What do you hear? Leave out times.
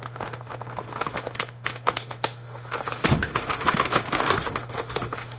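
Plastic packaging crinkling and rustling with many small irregular clicks and taps as a calcium supplement container is opened and handled, over a steady low hum.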